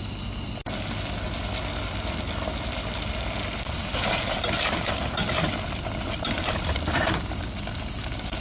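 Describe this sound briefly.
Wooden spoon stirring chicken pieces in tomato sauce in a stainless steel pot, knocking and scraping against the pot in several spells, over a steady low sizzle of frying.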